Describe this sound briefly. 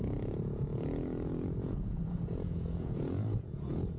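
Honda CRF110F pit bike's single-cylinder four-stroke engine under hard riding. Its pitch climbs under throttle and drops back again and again through gear changes and off-throttle moments.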